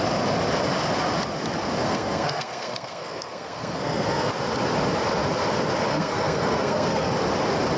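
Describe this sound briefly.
Steady rush of river water flowing over a low causeway.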